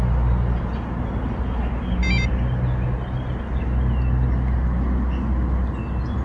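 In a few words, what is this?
birds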